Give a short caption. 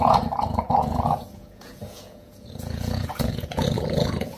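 English bulldog eating a cut-up ribeye steak from a raised plastic bowl: wet chewing, gulping and snuffling grunts in several bouts with short pauses between them.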